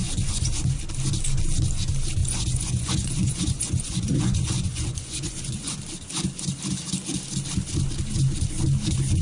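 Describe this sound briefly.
Strip of wet-and-dry abrasive paper wrapped around a Rover 3.5-litre V8 crankshaft journal, worked rapidly back and forth by hand so that it rasps against the steel. This is a light polish to remove scoring marks from the journal.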